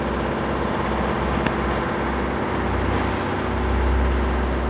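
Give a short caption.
Steady background noise: an even hiss over a constant low hum.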